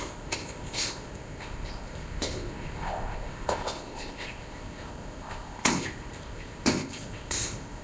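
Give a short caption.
Metal fork clinking and scraping against a steel plate as noodles are gathered and lifted, in a dozen or so sharp, irregular clinks.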